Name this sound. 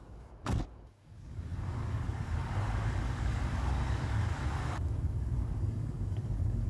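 car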